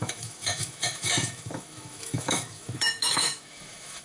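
A kitchen knife clinking and scraping on a ceramic plate while a lemon is cut and handled: a scatter of sharp clicks and knocks, quieter near the end.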